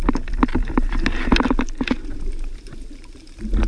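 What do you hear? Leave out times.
Underwater sound from a band-powered speargun's mounted camera: water rushing and bubbling, broken by sharp loud cracks of the speargun firing.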